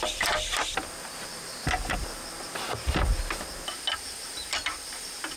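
Wooden standing rack being lifted and set down on the tent floor: irregular knocks and clicks of wood, with a few heavier thumps in the first half. A steady high drone of insects runs underneath.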